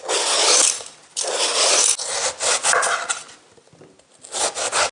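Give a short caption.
Kitchen knife cutting on a bamboo cutting board. It starts with long scraping strokes as the eggplant is peeled.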